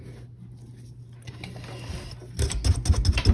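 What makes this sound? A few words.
tapestry beater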